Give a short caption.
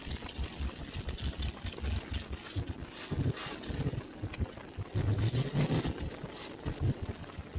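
1969 Camaro's 496 big-block Chevy V8 idling, heard under the car at the QTP Screamer muffler's electric cutout.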